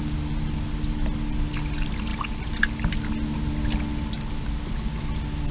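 Pool water gently sloshing and lapping, with faint small splashes, heard muffled through a GoPro's waterproof housing at the waterline. A steady low hum runs underneath.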